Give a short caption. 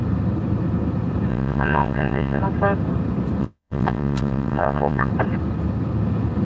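Steady low rumble inside a stationary car.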